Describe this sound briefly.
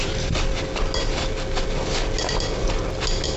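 Stink bean seeds shifting in a stainless-steel colander, with the colander knocking on a ceramic plate and the seeds being patted with a tissue. It is an irregular scatter of small clicks and clinks.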